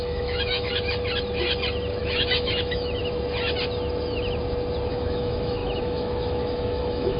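Blacksmith lapwing calling: several quick runs of sharp, clinking 'tink' notes between about a half and three and a half seconds in, over a steady hum.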